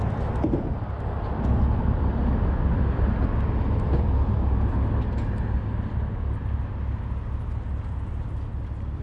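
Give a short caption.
Road traffic on a city street.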